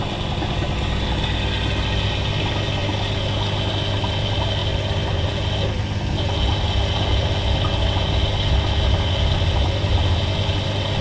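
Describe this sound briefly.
Steady electric hum of running aquarium equipment, with a constant hiss over it that dips briefly a few times.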